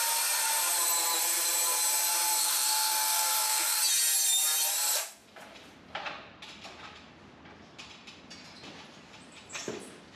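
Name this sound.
circular saw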